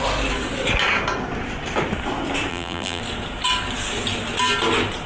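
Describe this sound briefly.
Metal spoon scraping and clanking against the inside of a metal cooking pot as cooked macaroni is stirred, in several short ringing strokes.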